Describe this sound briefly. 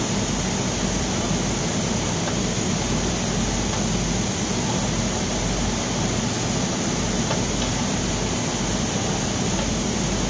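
Steady, loud drone of industrial machinery with rushing air: a low hum under an even hiss.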